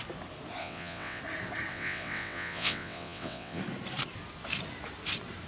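Vegetables being cut on a bonti, a fixed curved iron blade: a handful of sharp cutting clicks in the second half. Nasal bird calls sound in the background about a second in.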